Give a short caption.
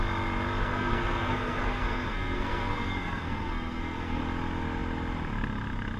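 Motorcycle engine running under way.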